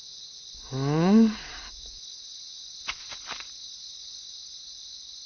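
Steady, high chirring of crickets. About a second in, a man gives one short vocal sound rising in pitch, like a questioning "hm?", and a few soft clicks follow around three seconds in.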